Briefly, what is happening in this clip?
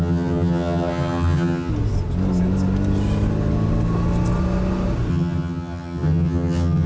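Inside the cabin of an Opel Kadett C 1204, its four-cylinder engine is heard under way.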